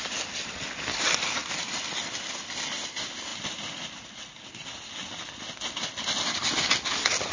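Dry fallen leaves crunching and rustling under footsteps and dogs' paws moving through the leaf litter, a continuous crackle with many small snaps.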